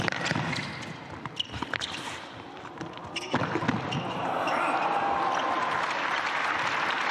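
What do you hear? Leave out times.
Tennis ball struck back and forth by racquets in a rally on an indoor hard court, with the short squeak of shoes between shots.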